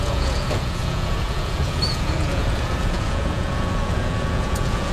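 Tour bus driving along, heard from inside the cabin: a steady low engine and road rumble.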